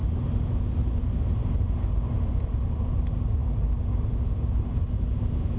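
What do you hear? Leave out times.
Cabin noise of an N700-series Shinkansen running at high speed.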